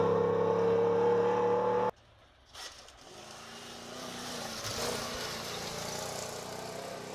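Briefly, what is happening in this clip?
Rally truck engine running hard under full throttle.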